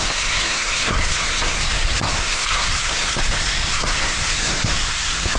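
Footsteps on a dry dirt trail, a low step about every two-thirds of a second, over a steady rushing hiss.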